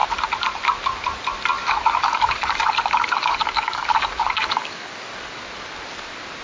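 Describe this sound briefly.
A metal spoon clinking and scraping around a stainless steel camp cup as cocoa powder is stirred into hot water.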